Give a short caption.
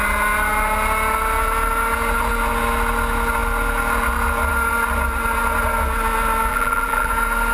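Two-stroke racing kart engine heard onboard at full throttle. Its pitch climbs steadily on the straights and drops sharply as the driver brakes for corners.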